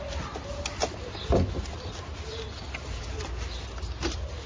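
Scattered light clicks and taps of a flat screwdriver against the plastic fuel filter housing as a new rubber seal is worked into place, with one louder knock about one and a half seconds in.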